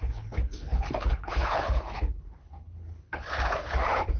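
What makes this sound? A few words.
rubbing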